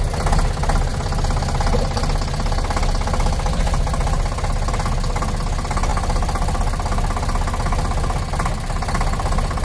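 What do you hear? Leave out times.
Eicher 485 tractor's three-cylinder air-cooled diesel engine running steadily while pulling a loaded trolley.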